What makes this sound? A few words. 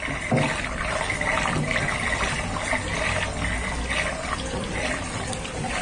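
draining water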